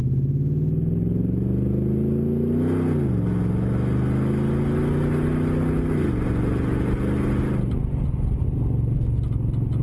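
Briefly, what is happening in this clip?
Ford F-150 Raptor's 6.2L V8 through a B&B Performance catback exhaust, heard right at the twin tailpipes as the truck drives.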